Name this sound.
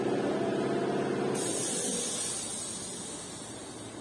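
engine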